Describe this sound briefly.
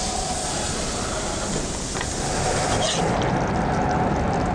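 Hot oil sizzling in a cast-iron skillet as sandwiches shallow-fry in the pizza oven, a steady hiss.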